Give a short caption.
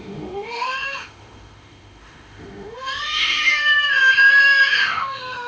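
Silver tabby cat yowling in long, drawn-out calls.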